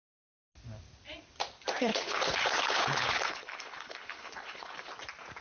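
A small audience applauding briefly, starting about one and a half seconds in and dying away after a second and a half, with a short spoken "yeah" over it. The first moment is dead silent.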